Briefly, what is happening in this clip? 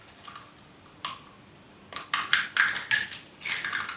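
A raw egg tapped against the rim of a ceramic bowl and its shell cracked open by hand: a few light clicks.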